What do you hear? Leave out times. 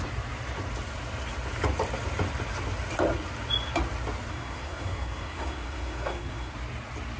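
Broken fried buñuelos sizzling in syrup in a nonstick skillet over a gas flame while a spoon stirs and tosses them, with a few sharp clinks of the spoon against the pan.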